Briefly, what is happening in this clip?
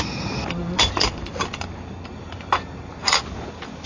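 Dishes and cutlery clinking and knocking at a table: scattered sharp clinks.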